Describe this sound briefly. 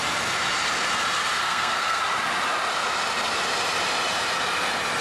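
Freight train of intermodal flat wagons loaded with tank containers rolling past at speed.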